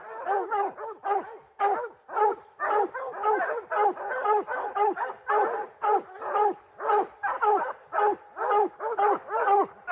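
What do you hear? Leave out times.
Bear hounds barking at a treed black bear: a steady run of rapid, repeated barks that does not let up. This is the tree bark that hounds give when their quarry is treed.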